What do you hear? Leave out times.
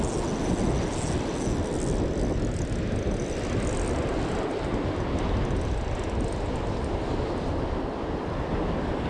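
Wind buffeting the microphone with a steady low rumble, over the wash of breaking surf.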